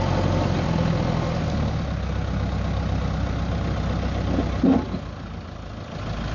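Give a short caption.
JCB backhoe loader's diesel engine running under load as the machine moves a slung concrete pipe.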